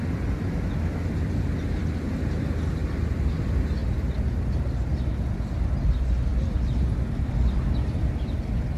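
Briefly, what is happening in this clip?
Steady low rumble of outdoor field ambience, with a fainter hiss above it.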